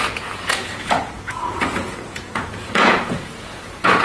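Plastic toy tools being handled in a tray: scattered light clicks, then two sharp knocks about three and four seconds in, the first the loudest.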